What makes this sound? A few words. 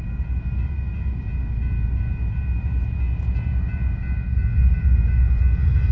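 locomotive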